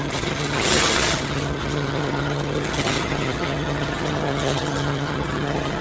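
Orion V CNG city bus engine running loud and steady, with a short hiss about half a second in.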